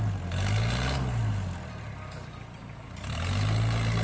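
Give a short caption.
An off-road jeep's engine runs at a low idle.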